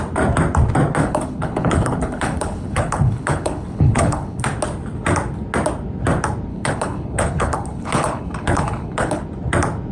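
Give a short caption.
Table tennis backhand rally: the ball clicking off the rackets and bouncing on the table in a quick, even rhythm of sharp ticks.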